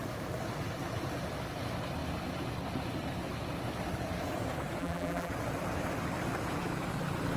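A heavy stream of water gushing from a tube-well outlet pipe into a concrete tank and spilling out through three outlets: a steady rush with a low rumble underneath.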